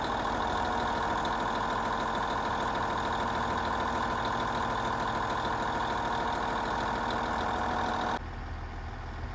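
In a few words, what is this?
diesel engine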